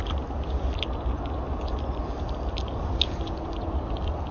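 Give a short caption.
Low, uneven wind rumble on the microphone, with a few small sharp clicks as a Eurasian red squirrel takes nuts from an open hand and starts to eat.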